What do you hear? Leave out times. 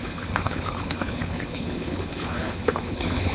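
Whitetail deer feeding on corn.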